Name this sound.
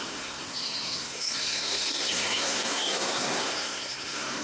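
ocean waves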